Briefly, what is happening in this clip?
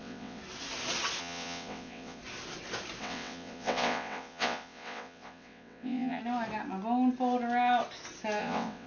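A wipe rubbing and scrubbing back and forth over a tabletop, cleaning up a spill of craft glue and paint.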